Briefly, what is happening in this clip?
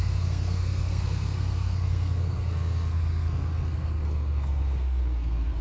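Engine and drivetrain rumble of a 1974 Ford F-250 pickup heard inside the cab while driving at low speed.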